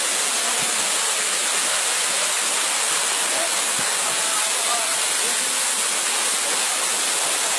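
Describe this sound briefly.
Waterfall pouring down onto rocks into a pool: a steady, unbroken rush of falling water.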